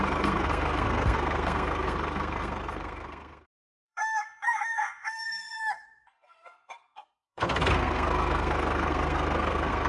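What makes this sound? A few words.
tractor motor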